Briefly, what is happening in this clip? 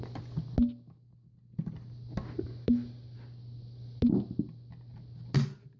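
Hard plastic clicks and knocks of a Dyson DC25 upright vacuum's clear bin and cyclone assembly being handled and taken apart, with the machine switched off. There are a handful of separate sharp knocks, spread through.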